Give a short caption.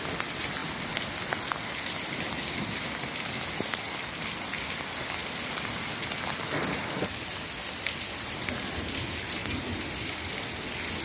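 Hail mixed with rain falling on a cobblestone street: a dense steady hiss of rain with many sharp ticks of hailstones striking.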